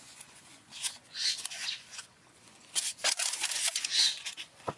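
Styrofoam takeaway food box being snapped shut and a rubber band stretched around it: short squeaky rustles and creaks of the foam lid, with a few sharp clicks.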